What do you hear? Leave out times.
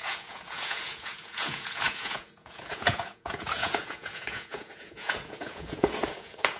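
Packaging of a rolled diamond painting kit being unwrapped by hand, crinkling and tearing in irregular bursts with short pauses.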